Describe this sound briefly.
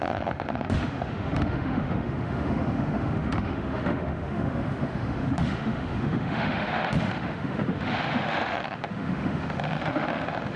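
Aerial fireworks display: a rapid, unbroken string of bangs and crackling bursts, many close together.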